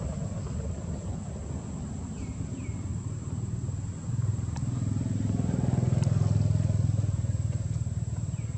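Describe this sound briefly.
Outdoor ambience.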